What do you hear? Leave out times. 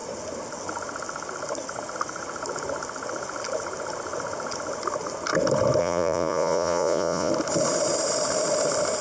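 Scuba diver breathing through a regulator underwater: two loud bubbling bursts of exhaled air and three shorter high hisses of inhaled air through the regulator, over a low hiss with scattered clicks.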